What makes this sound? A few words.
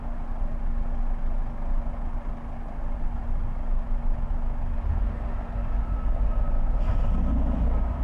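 traffic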